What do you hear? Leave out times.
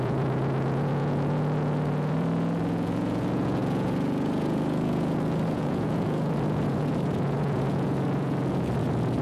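Big-block Chevrolet V8 heard loud from inside the cabin, idling with a deep rumble.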